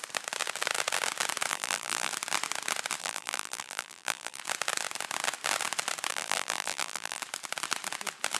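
Weco 'Monster' firework fountain in full burn, its spray thick with crackling effects: a dense, continuous crackle of many small pops, with a brief lull about four seconds in.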